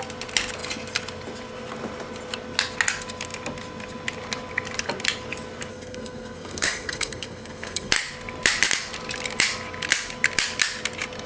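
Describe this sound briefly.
Transformers G1 Sixshot toy being handled and transformed: its parts and joints click and clack irregularly throughout.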